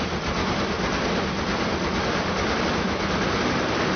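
1997 GMC Sierra's 4.3L Vortec V6 being started after sitting for two years, turning over and firing up with a rhythmic pulsing that grows louder toward the end.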